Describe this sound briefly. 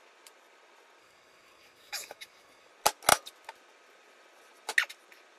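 Scattered sharp clicks and knocks of small hard objects being handled.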